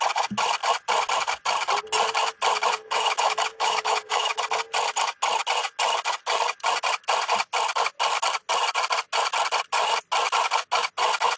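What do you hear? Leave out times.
Cricut Maker cutting machine at work after Go is pressed.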